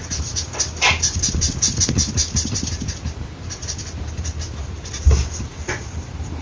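Felt-tip marker colouring on paper: faint, quick scratchy strokes, about five a second, that stop about two and a half seconds in. A soft low thump follows a little after four and a half seconds in.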